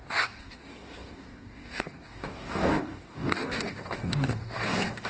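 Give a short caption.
Handling noise from a handheld phone: its microphone rubbing and scraping against clothing and skin as it is carried.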